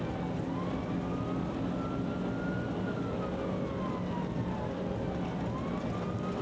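Police car siren on a slow wail, its pitch rising and falling about every five seconds, over the steady engine and road noise of a squad car in pursuit.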